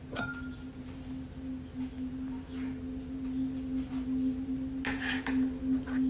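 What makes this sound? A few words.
desk knocks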